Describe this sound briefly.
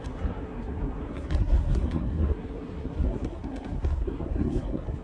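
Car cabin noise while driving.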